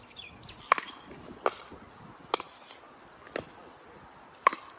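Pickleball paddles striking a plastic pickleball in a rally at the net: a string of sharp pocks about a second apart, the loudest near the end.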